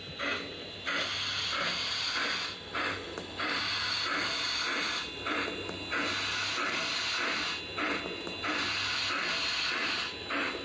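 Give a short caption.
Steam locomotive exhaust chuffs with a steady hiss underneath, played by a Zimo DCC sound decoder through the speaker of a USA Trains FEF-3 large-scale model.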